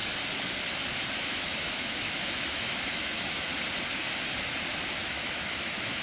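Water pouring over a low dam across a creek, a steady rushing.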